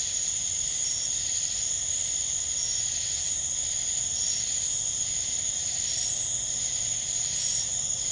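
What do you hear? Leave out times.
Night insect chorus of crickets.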